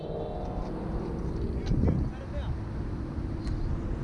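Steady rumble of road traffic and car engines, with voices in the background.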